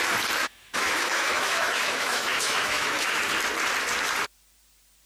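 Audience applauding, a dense patter of many hands, broken by a brief gap just under a second in and cut off abruptly about four and a half seconds in.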